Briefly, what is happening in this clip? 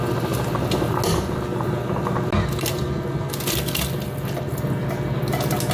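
Broth boiling in a stainless steel pot, with a metal spoon clinking sharply against the pot a handful of times as ingredients are stirred in, over a steady low hum.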